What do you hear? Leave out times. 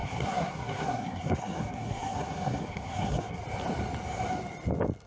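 A Z50000 Francilien electric multiple-unit passing close at speed: a rising rumble with a steady whine and scattered wheel knocks.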